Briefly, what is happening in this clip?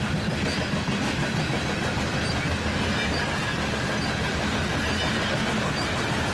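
Loaded coal hopper cars of a freight train rolling steadily past, wheels clicking over the rail joints, with a faint wheel squeal at times.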